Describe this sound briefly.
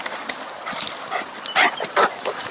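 A White Swiss Shepherd dog moving about close by.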